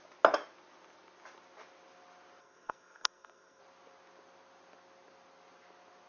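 Pie dish being handled on a hard kitchen surface: a clunk about half a second in, a few light taps, then one sharp click about three seconds in. A faint steady hum sits underneath in the second half.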